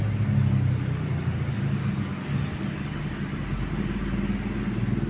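A low engine rumble over a steady hiss.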